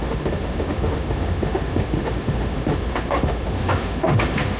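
Marker pen writing on paper: faint strokes and taps, with a few short, sharper ones about three to four and a half seconds in.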